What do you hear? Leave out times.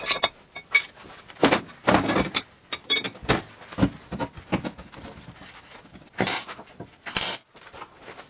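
Metalworking in a workshop.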